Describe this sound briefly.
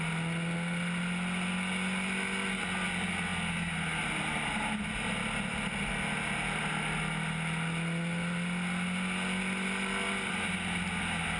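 An SK Lite modified race car's engine, heard from inside the cockpit at racing speed. The engine note climbs as it pulls.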